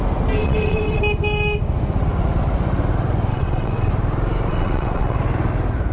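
Motorcycle riding over a rough, broken dirt road, with a steady low rumble of engine and wind. Between about a half and one and a half seconds in, a vehicle horn gives a quick string of short toots.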